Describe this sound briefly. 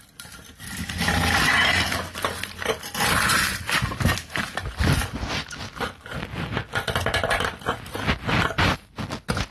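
Irregular clinks, knocks and rustling of things being handled close to the microphone.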